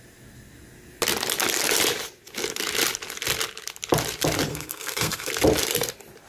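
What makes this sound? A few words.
plastic bag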